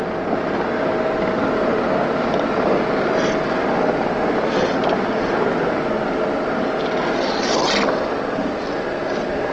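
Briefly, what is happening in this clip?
Land Rover engine running steadily in first gear on a steep downhill track, heard from inside the vehicle.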